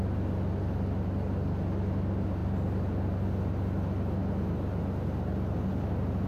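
Truck dumper's vibrator shaking a raised chip trailer: a loud, steady low hum with rattle, used to shake the last sawdust loose. It stops near the end.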